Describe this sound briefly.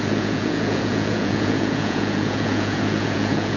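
Steady hum and rush of building ventilation in a dog shelter's kennel room.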